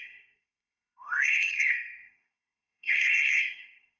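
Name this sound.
lory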